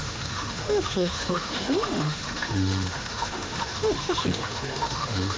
Coleton Fishacre - 2012-09-19 Coleton Fishacre, water & plane
This is from 2012. I was recording the sound of a small water feature at Coleton Fishacre when a light aircarft flew very low across the 'sound stage' from right to left.